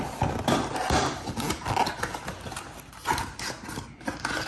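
Cardboard packaging being handled: a string of irregular light taps and knocks with rustling as box flaps are opened and the contents shifted, with one sharper knock about a second in.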